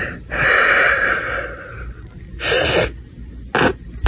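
A person breathing close to the microphone. There is a long noisy breath about half a second in, a shorter one near three seconds, and a sharp, brief sniff-like burst just before the end.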